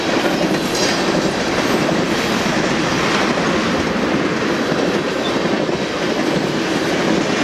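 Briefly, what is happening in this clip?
Loaded freight cars of a manifest train, mostly tank cars, rolling steadily past, their steel wheels clattering over the rail joints.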